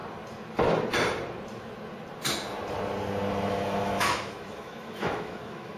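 Hand-lever resistance spot welder joining steel body panels. Two clunks as the tongs close on the seam, then a weld: a steady electrical hum of about two seconds with a sharp crackle at its start and end, and a final clunk as the tongs open.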